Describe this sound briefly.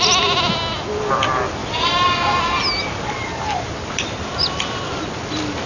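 Small livestock bleating.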